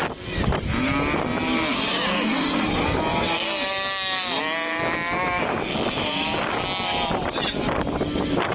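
Cattle bawling: calves held down for branding and cows kept apart from them, many calls overlapping at different pitches, with wind buffeting the microphone.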